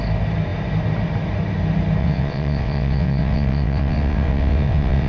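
Steady low mechanical hum, like a distant engine, with a faint high pulsing about four times a second.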